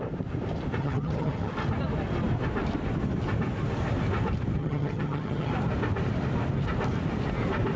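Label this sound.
wind noise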